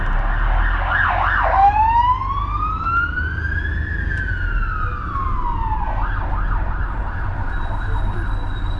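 An emergency van's siren going past. It gives a fast warbling yelp, switches about two seconds in to one slow wail that rises and then falls, and goes back to the fast yelp about six seconds in. A bus engine rumbles low and steady underneath.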